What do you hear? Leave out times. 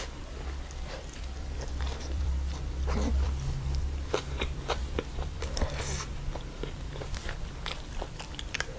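Close-up mouth sounds of a person biting and chewing pizza: irregular wet chewing with crisp crunches of the baked crust, over a low steady hum.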